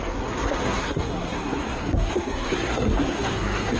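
Kayak running a riffle of small river rapids: rushing water, with a sharp splash or slap of paddle blade or hull on the waves about once a second.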